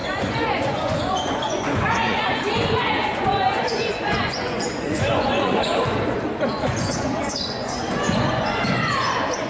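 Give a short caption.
A basketball dribbled on a hardwood gym floor, with indistinct shouting from players and spectators throughout, in a large gymnasium hall.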